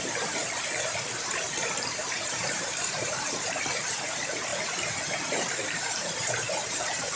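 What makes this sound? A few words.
waterfall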